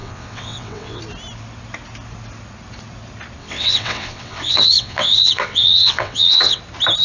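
A pigeon coos once near the start. Then, from about halfway through, a buchón pouter pigeon squab gives a run of about six short, high, squeaky calls as a hand touches it.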